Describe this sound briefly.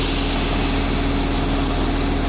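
XCMG XCT60 truck crane's diesel engine and driveline running steadily, with a constant droning hum and no change in speed.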